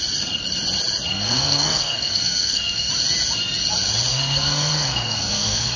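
Garengpung cicadas calling: a loud, steady shrill tone with a pulsing hiss above it. Underneath, low drawn-out gliding calls or voices come in, strongest around the middle.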